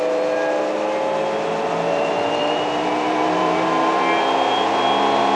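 LG front-loading washing machine spinning its drum up toward maximum spin speed (around 1400 RPM) in the service test's top-speed step, with the drain pump running. It is a steady mechanical whir with whining tones that climb slowly in pitch as the drum accelerates.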